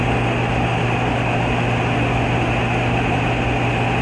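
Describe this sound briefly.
Steady low hum with an even hiss from running reef aquarium equipment, unchanging throughout.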